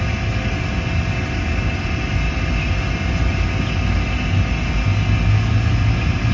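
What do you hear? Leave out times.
Steady low rumble with a constant hum.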